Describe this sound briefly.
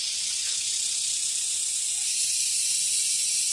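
Cicada chorus.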